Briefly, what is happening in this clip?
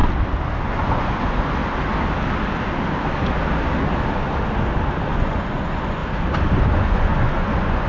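Steady road-traffic noise from cars on the adjacent multi-lane street, with rumbling wind noise on a GoPro action camera's microphone while cycling.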